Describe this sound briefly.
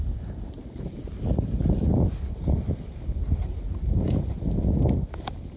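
Wind buffeting a phone microphone.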